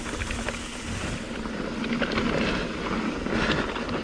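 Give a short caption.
Mountain bike riding down a rough trail: a steady rush of wind on the microphone and tyre noise.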